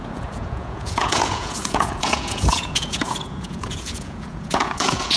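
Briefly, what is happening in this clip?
Racquetball rally: sharp cracks of racquets striking the ball and the ball smacking the concrete wall.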